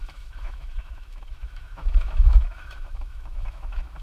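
Bike-mounted camera jolting along a rough dirt trail: wind buffeting the microphone, with rattles and knocks from the bumps. The rumble is heaviest about halfway through.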